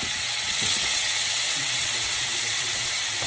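Sliced apples and pears frying in hot butter in a stainless steel pan: a steady sizzle, with a few faint clicks.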